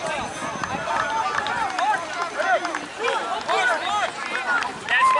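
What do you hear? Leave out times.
Several voices of rugby players and sideline spectators shouting and calling out over one another during open play.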